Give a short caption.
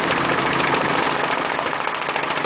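Light two-blade helicopter running close by on and just above a runway, a steady engine-and-rotor drone.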